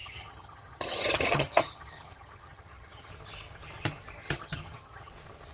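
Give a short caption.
A metal utensil clinks and scrapes against an aluminium wok of chicken simmering in tomato sauce.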